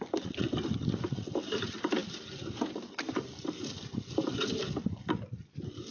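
Wet gill net being hauled aboard a wooden fishing boat by hand: an irregular pattering of dripping water with many light knocks of net and catch against the hull.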